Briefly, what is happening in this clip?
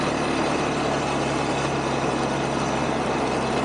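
Quad (ATV) engine running as it is ridden through snow, a steady motor note over a wash of noise.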